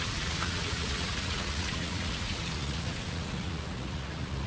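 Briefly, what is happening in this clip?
Water from an artificial rock waterfall falling and splashing, a steady rain-like hiss over a low steady rumble.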